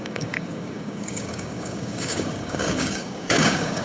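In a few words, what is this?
kick scooter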